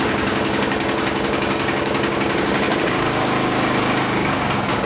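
Briggs & Stratton 15.5 hp engine of a lawn tractor running steadily just after a cold start on choke, its note shifting about three seconds in.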